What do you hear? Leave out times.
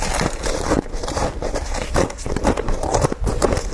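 Frozen shaved ice crunching continuously as it is bitten and chewed, picked up close by lapel microphones. Between bites, gloved fingers grab and squeeze handfuls of the ice in a plastic tub.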